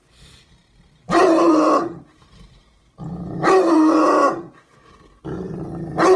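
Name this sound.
dog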